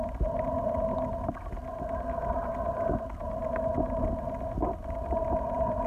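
Muffled underwater sound picked up by a phone held under water: a steady low rumble with a constant hum of a few held tones, and scattered soft clicks and knocks every second or so.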